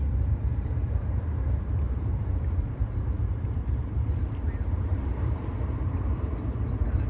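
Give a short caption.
A low, steady rumble with an even hiss above it, unbroken and without distinct events.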